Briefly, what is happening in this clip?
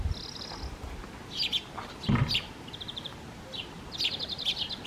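Small songbirds chirping and singing quick trills. Several dull low thumps break in.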